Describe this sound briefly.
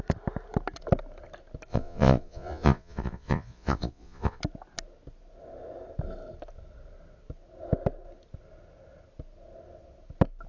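Water sloshing and gurgling, with many irregular sharp clicks and knocks.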